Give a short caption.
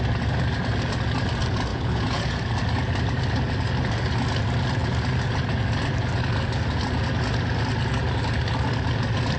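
Turbocharged Holden VL Commodore drag car engine idling steadily and loudly, without revving.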